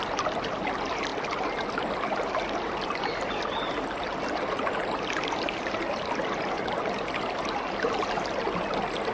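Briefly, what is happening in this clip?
Small waterfall cascading over rock ledges into a pool: steady rushing and splashing of running water.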